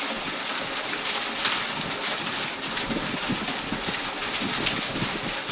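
Steady rushing splash of water falling into a stone-lined well.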